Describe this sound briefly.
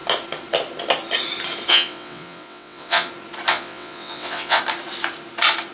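Scattered sharp clicks and light clatter of a Canon DSLR camera body, its plastic body cap and a metal T-ring adapter being handled and fitted together, some clicks coming in quick little runs.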